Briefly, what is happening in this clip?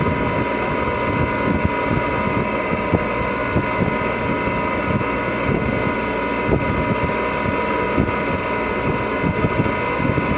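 Wind buffeting the microphone and water rushing along the hull of a J/111 sailboat under sail, with a steady high whine running under it.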